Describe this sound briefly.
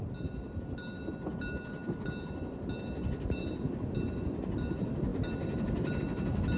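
Saxon VII K narrow-gauge steam tank locomotive hauling its train, its exhaust beating in a steady rhythm over the rumble of wheels on the rails.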